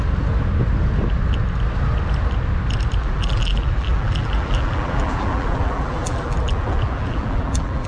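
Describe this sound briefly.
City street noise heard while riding a bicycle: a steady low rumble of road and wind on the microphone with car traffic, and small scattered clicks and rattles.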